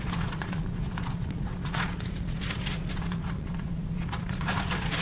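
Sheet of tracing paper rustling and crinkling in short, scattered bursts as it is lifted and laid back over fabric, with a steady low hum underneath.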